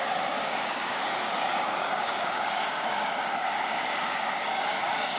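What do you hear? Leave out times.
Handheld propane torch burning with a steady roar as it scorches the surface of a chainsaw-carved wooden sculpture to darken and colour the wood.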